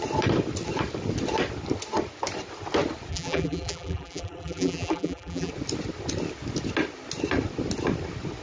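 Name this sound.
vegetable peeler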